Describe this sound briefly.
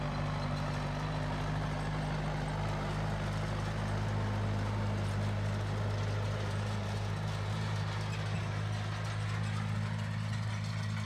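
A John Deere tractor's diesel engine running steadily under load, pulling a mounted seed drill through tilled soil. The low engine drone shifts in tone a few times.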